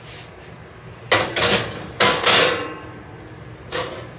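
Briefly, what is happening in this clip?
Kitchen handling noises: scattered light clicks and knocks.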